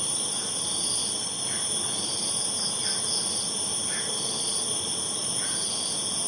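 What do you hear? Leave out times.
Night insects, crickets, calling together: a steady high-pitched trill from several insects.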